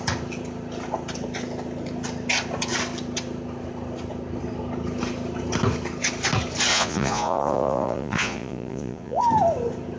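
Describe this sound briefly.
Basketball bouncing on a paved driveway.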